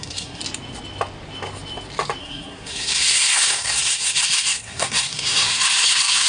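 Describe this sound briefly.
Plastic airsoft BBs poured from a squeeze bottle into an airsoft gun magazine.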